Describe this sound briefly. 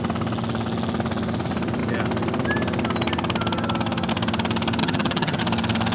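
An engine idling steadily: a low, even hum that holds its pitch and level throughout.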